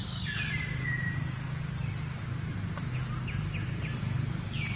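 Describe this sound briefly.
Outdoor ambience of small birds calling, with repeated short falling chirps coming in quick clusters throughout.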